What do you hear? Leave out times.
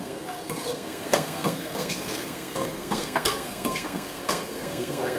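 Food frying in a wok on a gas stove while a metal spoon stirs it: a steady sizzle with scattered clicks and scrapes of the spoon against the pan.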